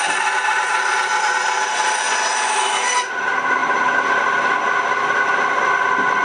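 Ryobi 9-inch band saw running with a steady whine; from just after the start its blade cuts through a piece of wood with a loud hiss for about three seconds, which stops suddenly as the cut finishes, leaving the saw running free.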